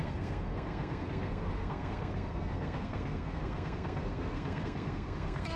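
Passenger train crossing a railway bridge: a steady rumble with wheel clatter, and a brief tone near the end.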